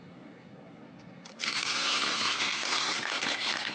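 Sheet of paper rustling and crinkling as it is handled, starting about one and a half seconds in.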